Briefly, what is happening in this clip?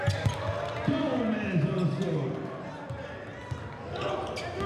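Live basketball game sound in a gymnasium: a basketball bouncing on the hardwood floor again and again, with players and spectators shouting and talking, all echoing in the large hall.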